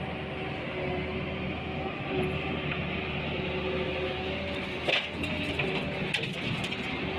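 Doosan DX140W wheeled excavator's diesel engine running steadily under digging load. A burst of sharp knocks and clatter sounds about four and a half seconds in as the bucket drops soil and stones into a steel dump truck bed.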